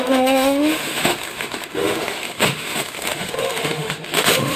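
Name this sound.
gift wrap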